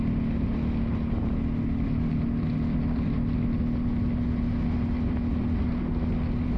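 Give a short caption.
A car driving steadily along a road: the engine runs at a constant speed with a steady low drone over road noise.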